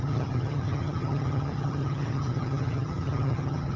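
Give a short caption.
Ship's diesel machinery running steadily, a constant low hum that does not change in pitch or loudness.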